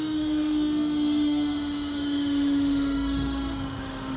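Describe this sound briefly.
Level crossing barrier mechanism running as the boom lifts: a steady whine sliding slowly lower in pitch, over a low rumble of road traffic.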